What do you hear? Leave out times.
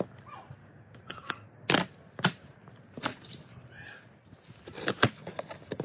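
Cardboard box being opened with a knife.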